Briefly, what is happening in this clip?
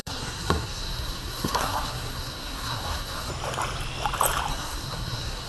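Open-water sound from a fishing kayak on a calm pond: a steady low rumble with a faint high hum. There are a few sharp clicks and knocks, and a run of splashing in the latter part as a hooked bass is brought up to the kayak.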